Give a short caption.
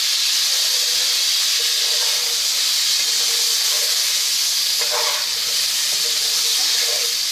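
Boiled potato cubes sizzling steadily in hot oil in a nonstick pan while being stirred with a wooden spatula.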